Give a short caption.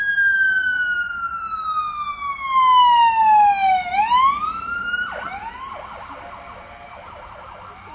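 Fire truck siren wailing as the truck passes close by.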